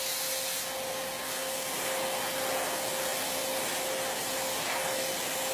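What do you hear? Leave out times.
CNC router running and cutting wood: a steady high whine from the spindle over a loud hiss.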